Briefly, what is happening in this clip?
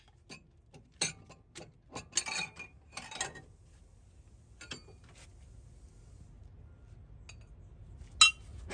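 Steel semi-truck wheel hub clanking and rattling as it is rocked and worked off its axle spindle.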